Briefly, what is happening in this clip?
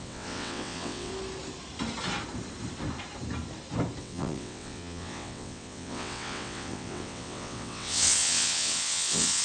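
WD Austerity 2-10-0 steam locomotive moving slowly, with irregular clanks and knocks from its wheels and motion.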